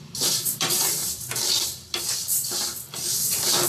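Horse gram seeds being stirred and tossed with a wooden spatula in a dry metal kadai, rattling and scraping against the pan in repeated quick strokes. The seeds are being dry-roasted until they turn reddish.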